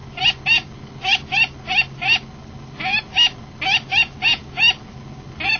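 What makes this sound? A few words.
kestrel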